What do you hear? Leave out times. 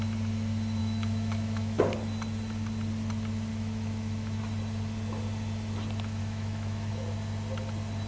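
Steady low mechanical hum, like an appliance or fan running.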